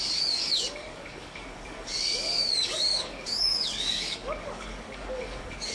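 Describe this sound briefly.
Repeated high-pitched animal calls.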